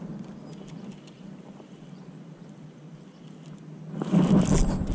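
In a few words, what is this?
wind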